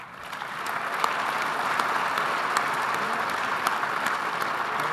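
Audience applauding, a dense patter of many hands clapping that swells over the first second and then holds steady.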